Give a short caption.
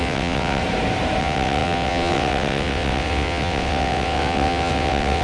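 Steady rumbling room noise with a constant mid-pitched hum, and a few faint clicks.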